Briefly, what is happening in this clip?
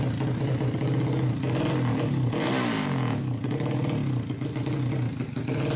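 Yamaha Jupiter Z single-cylinder four-stroke engine, bored up to 200cc, idling loud and steady.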